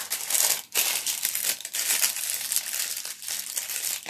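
Paper crinkling and rustling as a small perfume bottle is wrapped by hand, the paper crumpled and folded around it; the sound cuts off abruptly near the end.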